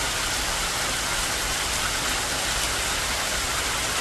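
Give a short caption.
Steady heavy rain falling on leaves, grass and ground, with water streaming down off the roof edge and a few sharper drops standing out.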